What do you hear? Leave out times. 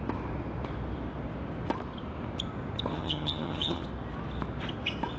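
Tennis being played: a few sharp knocks of ball on racket or court.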